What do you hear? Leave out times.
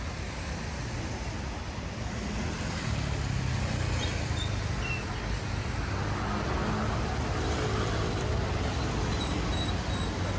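Steady road traffic on a wide city road.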